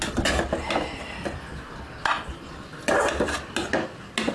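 A metal spoon scraping and knocking against a metal cooking pot while scooping out cooked rice. The sounds come in short clusters, with a single sharp clink about two seconds in.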